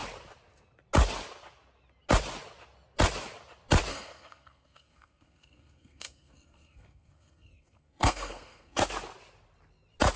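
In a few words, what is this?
handgun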